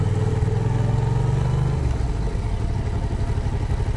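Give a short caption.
Yamaha MT-07's parallel-twin engine running at low riding speed.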